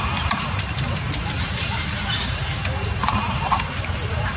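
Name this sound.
click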